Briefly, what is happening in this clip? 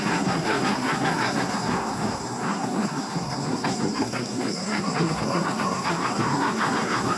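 Small handheld butane torch burning with a steady hiss as its flame is swept over wet acrylic paint, with faint irregular crackling.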